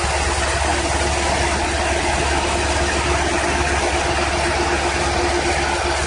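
Tata Hitachi wheeled excavator's diesel engine running steadily, an even low hum with no change in speed.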